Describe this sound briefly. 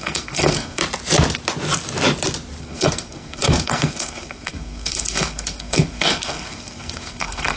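Fluffy slime, a non-deflating, shaving-cream-free type, being squished, pressed and stretched by hand, giving irregular sticky crackles in short clusters.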